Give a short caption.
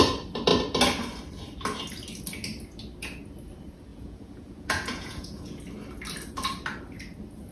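A slotted spoon scraping and clinking in the stainless-steel inner pot of an Instant Pot, with wet splashes and drips as cooked chicken gizzards are scooped out of the cooking liquid. It comes in short irregular bursts with quiet gaps.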